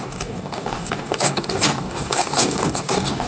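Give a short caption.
Cereal box and its plastic liner bag being forced open by hand.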